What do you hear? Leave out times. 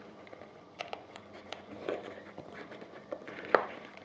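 Knife cutting into the upper of a suede sneaker: scraping and crinkly rustling as the blade works the material, with about six sharp cracks spread through as it punches or snaps through.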